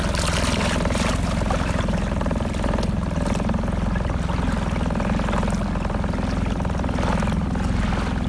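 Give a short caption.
A small boat's motor running steadily, with water washing along the hull.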